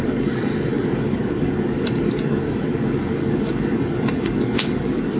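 Steady low background rumble with a few small, sharp clicks, the loudest about four and a half seconds in, as flush cutters snip a protruding tab off a slide potentiometer.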